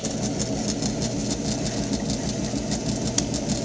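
Omation EV2 envelope verifier switched on and running: a sudden start into a steady hum of motors and feed and conveyor belts, with a rapid regular ticking as envelopes feed through one after another. A single sharp click about three and a half seconds in.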